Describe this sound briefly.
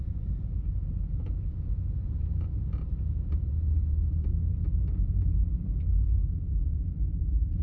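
A taxi moving slowly in traffic, heard from inside the cabin: a steady low rumble of engine and road that swells and eases a little, with faint scattered ticks.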